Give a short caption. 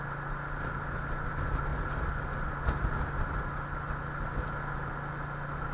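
Cruiser motorcycle engine running at a steady cruising pace, heard from the rider's seat, with wind rumbling over the chest-mounted microphone.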